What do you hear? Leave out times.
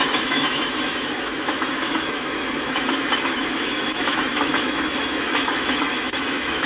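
Freight cars rolling past at speed: a steady rumble and rattle of steel wheels on rail, with irregular clicks as the wheels cross rail joints.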